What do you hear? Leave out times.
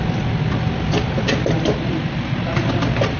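Metal spoon stirring food in a stainless steel pot, scraping and clicking against the pot's sides and bottom many times at an uneven pace, over a steady low rumble.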